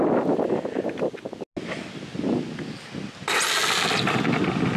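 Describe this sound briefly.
Wind on the microphone.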